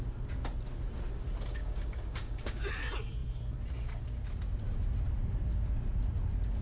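Steady low rumble inside a Taiwan High Speed Rail carriage in motion, with a few sharp clicks and a brief rustle about two and a half seconds in; the rumble grows louder about four and a half seconds in.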